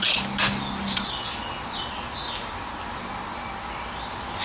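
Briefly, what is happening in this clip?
Putty knife scraping across a wooden board as Bondo body filler is mixed with its hardener: short scrapes and taps.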